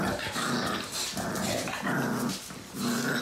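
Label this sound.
dog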